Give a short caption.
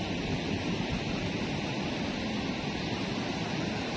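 Surf breaking and washing up a sandy beach as a steady rushing noise, with wind on the microphone.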